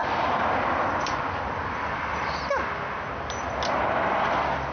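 Parson Russell terrier giving two short whines, one at the very start and one about two and a half seconds in, with a few faint clicks between them.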